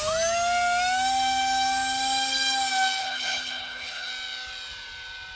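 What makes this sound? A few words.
model airplane motor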